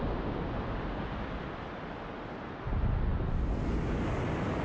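Ocean surf: a steady rush of waves breaking, swelling up again about two and a half seconds in.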